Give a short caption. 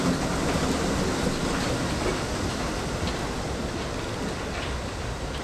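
NYC Subway rail adhesion train of R42 cars pulling away along the track, a steady wheel-on-rail running noise with faint clicks, slowly fading as it recedes.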